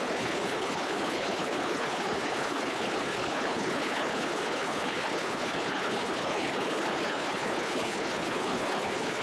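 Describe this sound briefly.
Mountain river rushing over boulders: a loud, steady rush of white water.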